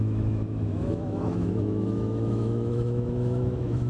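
Motorcycle engine running under way, its pitch rising slowly and then dropping back a little near the end, with a steady rush of wind noise.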